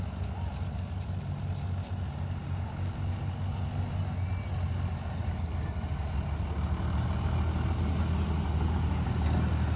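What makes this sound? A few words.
diesel engine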